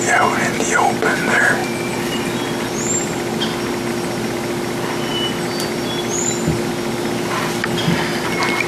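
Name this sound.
bird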